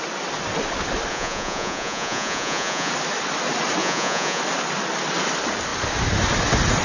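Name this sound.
river rapids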